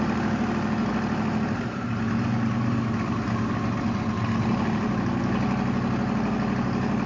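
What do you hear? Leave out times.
Twin-turbocharged LSX V8 in a Camaro running at a steady idle, loud and even.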